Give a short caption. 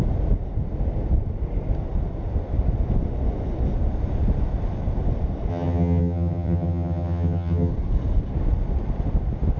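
Wind rushing over the microphone of a camera worn by a paraglider pilot in flight: a loud, steady, low rumbling buffet of airflow.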